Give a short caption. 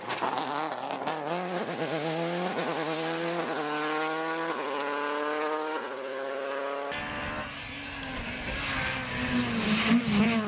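Rally cars driven hard, one clip after another: first a Subaru Impreza WRC accelerating up through the gears, its engine note climbing and dropping back with each shift.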